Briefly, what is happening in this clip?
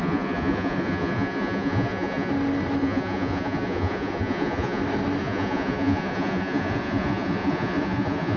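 Caterpillar 320D tracked excavator travelling on its steel crawler tracks. Its six-cylinder diesel engine runs steadily under the noise of the moving tracks, with a steady whine through the whole pass.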